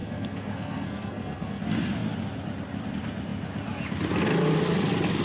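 Motorcycle engine running, louder from about one and a half seconds in, then revved near the end.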